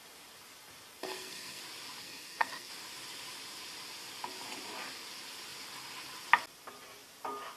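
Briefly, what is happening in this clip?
Frying pan on a gas burner with a faint sizzle, a wooden spatula knocking and scraping against the pan a dozen or so times.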